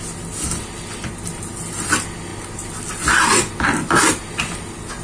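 Kitchen knife slicing the fat and membrane off a raw pork loin. The blade scrapes and taps on a wooden cutting board in a few short strokes, about two, three and four seconds in.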